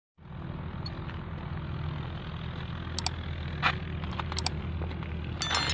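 A small vehicle engine running steadily with a low hum. A few sharp clicks are heard partway through, and a louder, ringing burst comes near the end.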